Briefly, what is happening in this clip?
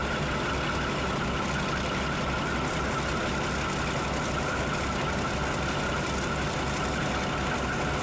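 Maybach diesel engine of the V200 033 diesel-hydraulic locomotive running steadily while standing, a fast, even low beat under a steady high whine, with no change in speed.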